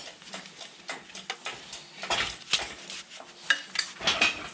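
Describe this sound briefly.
Irregular metallic clinks, clanks and knocks of a lifting chain, steel hook and tools being handled against a tractor's cast-iron rear axle housing while it is rigged for lifting, loudest in a few clusters.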